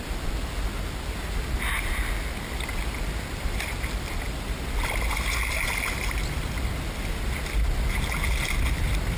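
A hooked fish splashing at the surface of shallow water as it is reeled in: a short splash about one and a half seconds in, a longer run of splashing around six seconds, and more near the end, over a low rumble of wind on the microphone.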